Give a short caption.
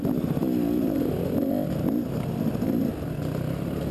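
KTM dual-sport motorcycle engine under way, its revs rising and falling constantly as the rider works the throttle.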